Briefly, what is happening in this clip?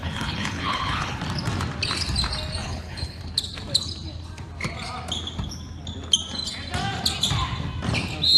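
Basketball game play: the ball bouncing on a hardwood gym floor in frequent sharp knocks, mixed with voices calling out in the gym.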